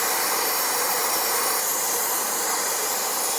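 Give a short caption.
Oxy-acetylene torch flame hissing steadily while brazing a copper refrigerant line joint.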